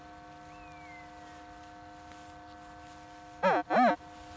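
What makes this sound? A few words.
metal detector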